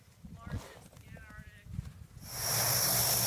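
Low wind rumble on the microphone. About two and a half seconds in, the steady high whine and rush of an LC-130 Hercules's four turboprop engines running starts suddenly.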